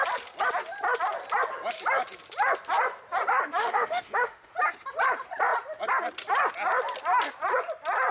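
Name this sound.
dog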